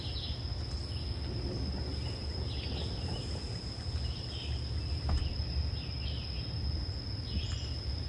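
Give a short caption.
Backyard woodland ambience: a steady high-pitched insect drone.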